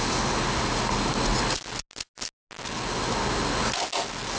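A few light clicks as small airsoft pistol parts are set into the ultrasonic cleaner's plastic basket: one about two seconds in and two close together near the end, over a steady low hiss. The sound cuts out for under a second in the middle.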